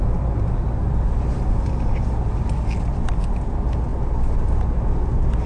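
Road noise inside a moving car's cabin: a steady low rumble of engine and tyres on the road, with a few faint ticks.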